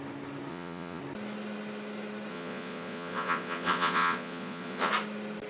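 A quick run of short taps and knocks, about half a dozen in under a second, then two more about a second later, over a steady low hum.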